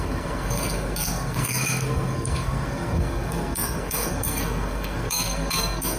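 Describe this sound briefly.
Metal spoon clinking and scraping against a ceramic bowl while eating.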